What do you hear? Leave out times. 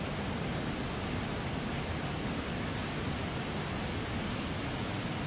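Water pouring over boulders in a small waterfall: a loud, steady rush of white water.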